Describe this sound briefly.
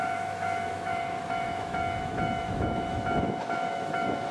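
A level-crossing warning bell rings steadily in an even, repeating clang while a Shizuoka Railway 1000 series electric train approaches.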